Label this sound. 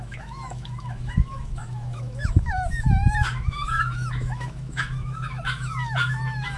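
puppy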